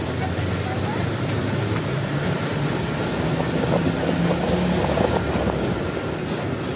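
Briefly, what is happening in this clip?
Steady road and vehicle noise.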